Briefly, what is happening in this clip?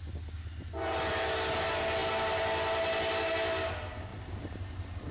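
Norfolk Southern diesel locomotive's air horn sounding two long blasts, a chord of several notes at once.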